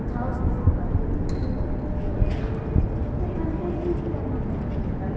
Again no clapping in Berlin, seems people here don't establish it on a daily basis, and I also missed the bells today by 5 mins.
I wish the cars would be less.
Recorded again from my balcony, this time on a sound device recorder with Neumann KM 184 mics, on a cold, slightly windy, cloudless evening in times of Corona measures.